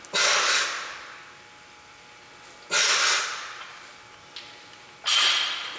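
A man breathing hard while doing low-bar back squats with a loaded barbell: three sharp, noisy breaths about two and a half seconds apart, one for each rep.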